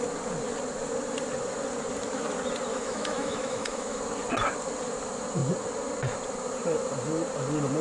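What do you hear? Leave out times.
A wild bee colony nesting in a hollow tree trunk, its bees buzzing in a steady faint hum as the nest is opened for its honeycomb. A few short sharp knocks come through.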